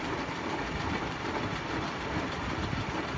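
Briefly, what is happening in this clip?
Gear-cutting machine cutting the teeth of a metal spiral bevel gear: a spinning cutter on the spindle chips into the gear blank as it turns, giving a steady mechanical running noise.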